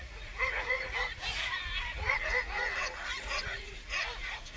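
Sled dogs in harness whining and yipping, many short rising and falling calls overlapping one another.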